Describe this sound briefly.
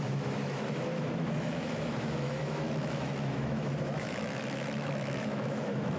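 Engines of many compact demolition-derby cars revving and running hard at once, rising and falling in pitch, with an occasional crash as the cars hit each other.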